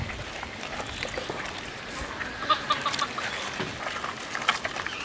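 Hands mixing a heap of raw fish heads with turmeric in a large aluminium bowl: scattered wet squelches and light knocks of heads against each other and the metal.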